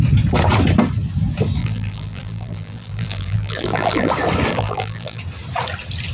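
A wooden paddle dipping and drawing through river water beside a small wooden boat, with a swishing splash about three and a half seconds in and lighter ones after. Before that, a low rumble dies away and two sharp knocks sound about half a second in.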